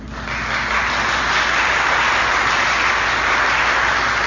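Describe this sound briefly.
The final note of a piece for tenor, piano and cello dies away.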